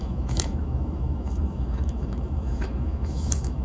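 A trading card being handled and slid into a soft plastic sleeve: faint plastic rustling with two short sharp clicks, about half a second in and near the end.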